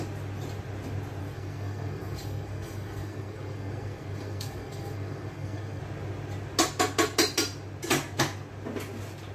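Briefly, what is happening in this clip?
Dishes and kitchen utensils clinking and knocking as plates and a lid are handled.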